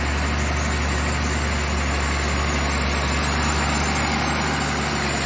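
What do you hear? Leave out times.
Caterpillar Challenger rubber-tracked tractor pulling a seed drill at work: a steady engine drone under a constant hiss of the machinery moving through the field.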